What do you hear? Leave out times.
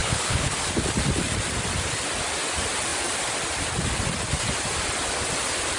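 Waterfall pouring steadily into a plunge pool, a dense, even rush of falling water.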